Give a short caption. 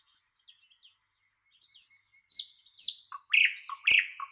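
Thrush nightingale singing: about five loud phrases, each a series of rapidly repeated notes, clicks and rattling trills, with short pauses between them.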